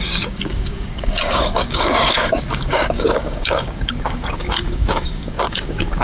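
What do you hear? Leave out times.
Close-miked eating of spicy instant noodles: wet chewing and mouth clicks.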